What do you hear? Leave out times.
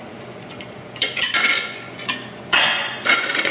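Air fryer's stainless-steel mesh rotisserie basket clattering and clinking as it is handled and its lid is worked off.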